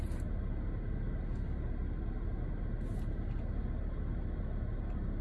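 Steady low rumble inside a stationary car with its engine running, with a few faint soft ticks.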